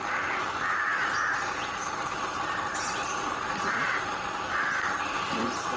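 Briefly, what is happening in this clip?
Crow cawing.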